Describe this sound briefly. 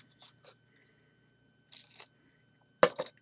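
Plastic LEGO pieces being handled and set down, giving a few sharp clicks and knocks with light rustling between.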